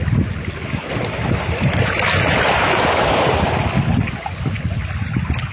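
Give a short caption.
Outdoor wind and water noise: wind buffeting the microphone with a low rumble and crackle.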